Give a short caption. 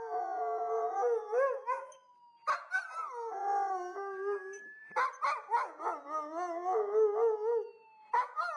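Schnauzer howling along with a wailing siren, in long wavering howls broken by short pauses.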